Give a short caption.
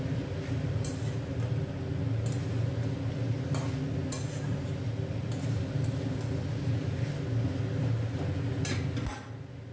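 Steel spatula stirring and scraping a thick chicken-and-potato curry in a metal kadai, with scattered clicks and taps of the spatula against the pan.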